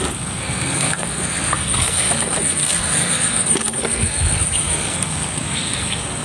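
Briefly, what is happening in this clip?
An insect calls in a fast, even, high-pitched pulse. Under it are low rustling and a few sharp knocks from a PVC-pipe eel trap being handled.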